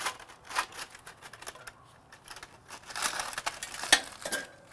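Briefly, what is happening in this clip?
Double-wrapped aluminium foil crinkling in short bursts as gloved hands grip and lift a foil-wrapped pork shoulder off a grill grate, with a few sharp knocks in between.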